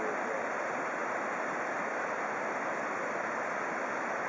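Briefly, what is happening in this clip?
Whitewater of the Zambezi River below Victoria Falls rushing through its rocky gorge: a steady, loud, unbroken rush of water.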